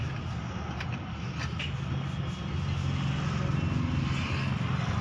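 A motor vehicle's engine runs with a steady hum. A few sharp clicks, about three in the first two seconds, come from hand work on a drum brake assembly as its brake shoes are fitted.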